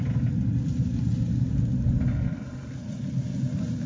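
A loud, steady low rumble with a slight dip about two and a half seconds in.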